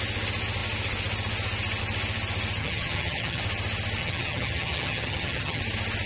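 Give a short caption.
Sawmill band saw running steadily: a constant low motor hum with an even hiss above it, unchanging throughout.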